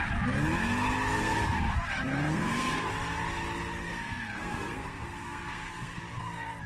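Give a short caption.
Drift car engine revving hard up and down over and over as the car slides.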